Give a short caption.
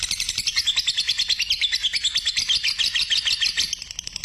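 Fischer's lovebird giving its long 'ngekek' call.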